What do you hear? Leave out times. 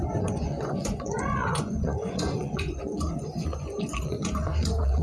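Close-up eating sounds: fingers mixing rice and curry on paper plates, chewing and wet mouth sounds.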